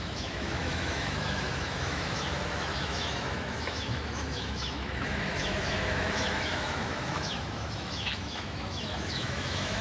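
Birds chirping again and again in short, high, falling notes, busiest in the middle stretch, over a steady hum of city street background.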